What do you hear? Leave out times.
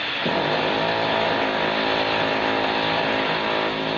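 Electric demolition hammer with a chisel bit chipping up old ceramic floor tiles.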